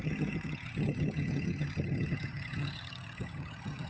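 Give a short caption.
Diesel farm tractor engine running steadily as it works a field, a continuous low drone. It grows louder.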